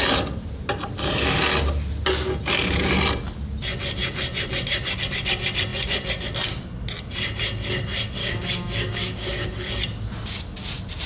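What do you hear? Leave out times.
A wire wheel in a drill spins against the metal chuck of an antique bit brace.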